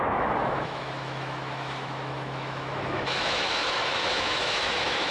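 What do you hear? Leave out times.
Steady roar of a large gas-fed fire burning: a continuous rushing noise with no separate bangs.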